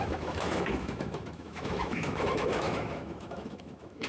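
Racing pigeons cooing in a loft, with sharp clicks of flapping wings in the first second.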